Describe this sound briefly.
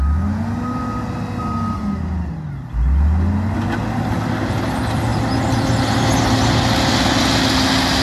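Heavy diesel engine running, its revs dropping and picking back up a few times.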